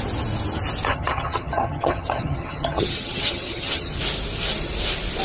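Wooden spatula stirring and scraping soaked rice as it fries in prawn masala in an aluminium pot, over a faint sizzle; a few sharp scrapes come in the first half.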